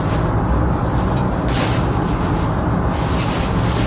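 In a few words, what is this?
plastic bag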